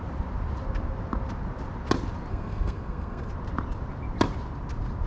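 Tennis ball struck by rackets and bouncing on the court during a forehand rally: sharp pops, the two loudest about two seconds and about four and a half seconds in, with fainter knocks between.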